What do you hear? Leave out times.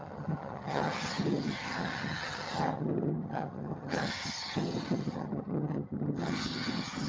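Steam locomotive working a train.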